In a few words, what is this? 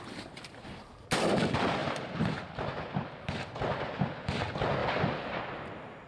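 rifle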